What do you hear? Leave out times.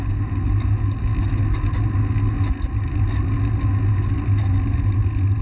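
Wind and riding noise on a bike-mounted action camera's microphone at racing speed: a loud, steady low rumble with faint crackle.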